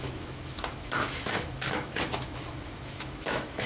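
A deck of large tarot cards being shuffled by hand: a string of short, irregular papery slaps and clicks as the cards fall together.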